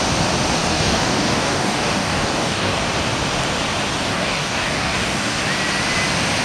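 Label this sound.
rushing noise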